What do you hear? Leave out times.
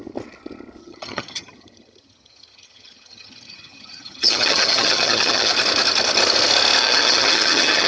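A few clicks and knocks.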